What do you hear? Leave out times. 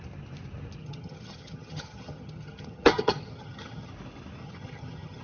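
Stainless steel kettle set down on the steel top plate of a rocket stove.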